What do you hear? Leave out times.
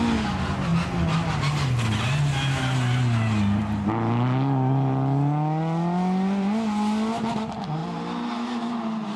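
Renault Clio rally car's engine revving hard and dropping back again and again as it is driven flat out through tight turns and gear changes, with tyre noise on the loose gravel surface.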